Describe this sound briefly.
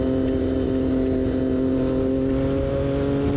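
Triumph Daytona 675R's 675 cc inline three-cylinder engine, fitted with a Yoshimura Alpha full exhaust, running under way in traffic. Its pitch holds or climbs gently and breaks off briefly several times as gears change.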